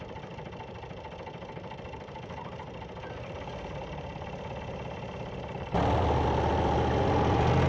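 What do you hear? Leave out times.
Fiat 480 tractor's three-cylinder diesel engine running under heavy load as it pulls an overloaded sugarcane trolley.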